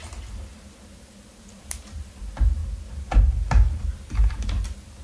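Plastic clicks and knocks of PCIe power cable connectors being pushed into a GeForce GTX 980 Ti graphics card: a string of sharp clicks with dull thuds, starting about two seconds in and lasting about three seconds.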